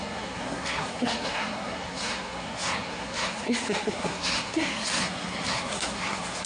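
A pug playing rough with a plush toy, giving a few short vocal sounds through its nose and mouth, the loudest a quick cluster about four seconds in, among scattered light clicks and rustles of the toy and its claws on the tile floor.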